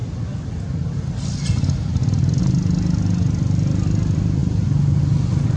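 A motor vehicle's engine running nearby, a steady low rumble that grows louder about one and a half seconds in, with a brief hiss at the same moment.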